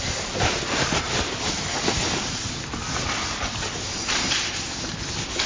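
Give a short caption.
Rubbing and scraping against a lecture board.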